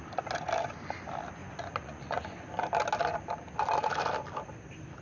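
Hard plastic toy train pieces being set down and slid across concrete: a few clicks and short scraping clatters, the loudest about three and four seconds in.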